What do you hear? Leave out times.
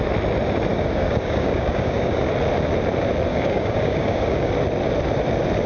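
Apollo Jet Star flexwing microlight trike in steady level flight: its pusher engine and propeller run at a constant cruise setting, blended with wind rushing over the on-board microphone, unchanging throughout.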